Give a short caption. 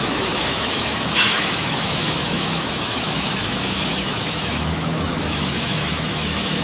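Automatic car wash machinery running: large rotating brushes spinning, making a steady, loud rushing noise over a low motor hum.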